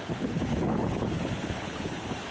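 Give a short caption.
Steady rush of creek water running over rocks.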